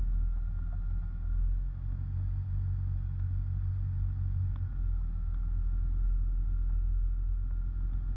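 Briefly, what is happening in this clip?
Tyre and wind rumble on a bumper-mounted action camera as a quiet vehicle drives a gravel and dirt road.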